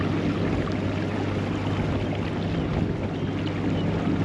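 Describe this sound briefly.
A narrowboat's 30-horsepower inboard engine running steadily under way, pushing against the tide, with wind on the microphone.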